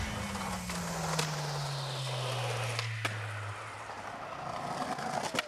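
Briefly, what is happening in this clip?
Skateboard on concrete and stone: wheels rolling with a rough grind, broken by several sharp clacks of the board's pops, rail contact and landings.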